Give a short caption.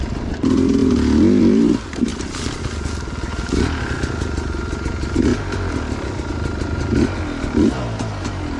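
Two-stroke enduro dirt bike being ridden, its engine revving up and down over and over, with hard bursts of throttle.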